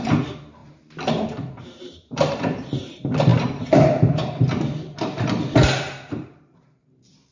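Draper 20-tonne hydraulic shop press at work, five long strokes of creaking, hissing effort with short gaps, pressing the clutch bearing housing out of an IMZ M72 gearbox case. A sharp crack comes about five and a half seconds in, then the sound stops.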